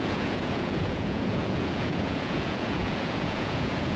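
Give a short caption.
Ocean surf breaking and washing ashore, a steady rush of noise, with gusty wind buffeting the microphone.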